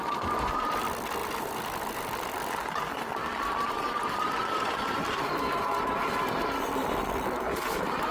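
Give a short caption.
Electric bike being ridden: tyre and wind noise with a faint motor whine that drifts up and down in pitch.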